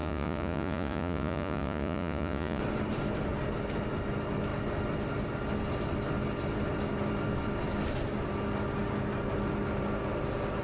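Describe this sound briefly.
Volvo B9TL double-decker bus under way, heard from inside the passenger saloon: its six-cylinder diesel and driveline running steadily.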